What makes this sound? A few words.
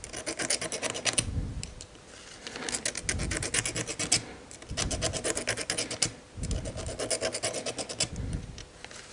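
file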